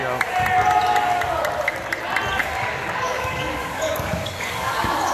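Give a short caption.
A basketball dribbled on a hardwood gym floor during live play, with sneakers squeaking and voices calling out across the court, all echoing in a large gymnasium.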